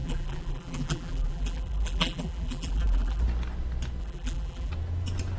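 Computer keyboard and mouse clicking: scattered, irregular clicks a few times a second over a low steady hum.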